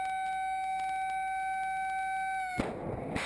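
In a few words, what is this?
missile launch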